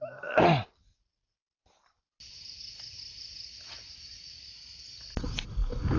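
Insects buzzing steadily in a high band. About five seconds in, a loud low rumble of wind and handling noise on the camera joins them, with faint rising whines over it near the end. Near the start there is one short falling sound.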